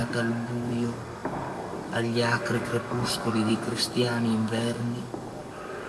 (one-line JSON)
{"title": "central pavilion, Giardini, Venice - Fabio Mauri e Pier Paolo Pasolini alle prove di Che cosa è il Fascismo 1971, 2005", "date": "2015-05-06 18:54:00", "latitude": "45.43", "longitude": "12.36", "altitude": "5", "timezone": "Europe/Rome"}